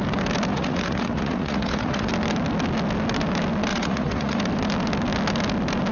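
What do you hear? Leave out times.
Steady wind and road rumble on a Tectectec Xpro 1 action camera carried along on a moving road bike: a loud, unchanging rushing noise with a low hum, and no separate events.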